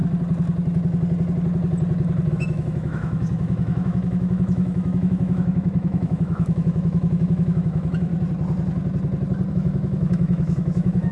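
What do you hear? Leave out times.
Yamaha R15 V3's 155 cc single-cylinder engine idling steadily, warm after about an hour's riding.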